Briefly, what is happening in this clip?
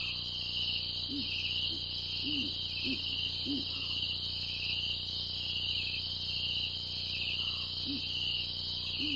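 Night-time savanna ambience.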